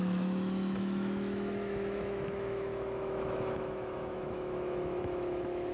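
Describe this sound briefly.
Dodge Viper V10 through loud exhaust pipes, driving and revving.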